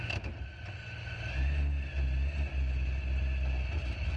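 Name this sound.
buggy engine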